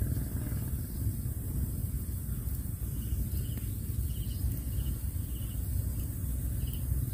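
Outdoor ambience: a fluctuating low rumble of wind on the microphone, with short high chirps repeating about twice a second from about two and a half seconds in and a faint steady insect hiss.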